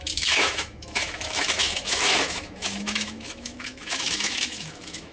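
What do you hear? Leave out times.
Plastic film wrappers of processed cheese slices being peeled off and crinkled in a run of irregular rustling bursts.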